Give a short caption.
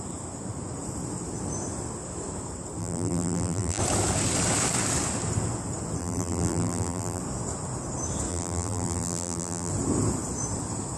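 A steady, high-pitched insect chorus.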